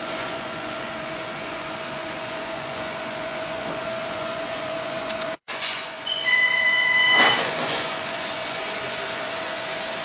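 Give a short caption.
Ambient machine noise inside a takeaway shop, in several spliced clips.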